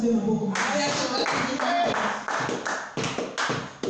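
Hands clapping in a steady beat, about four claps a second, starting just under a second in, over a person's voice.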